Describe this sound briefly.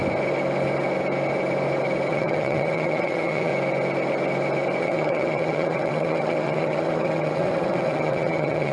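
Onboard drive of a 1/12-scale radio-controlled DUKW model on a King Kong CA30 6x6 truck chassis: a steady electric motor and gearbox whine over tyre noise on gravel.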